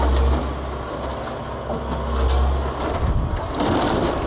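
Excavator engine running steadily while demolishing a wooden building, with scattered sharp cracks and knocks from the structure being broken up, and a louder stretch of crunching about three seconds in.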